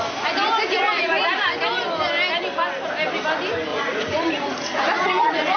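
Lively chatter of several children's voices talking over one another, no single voice standing out for long.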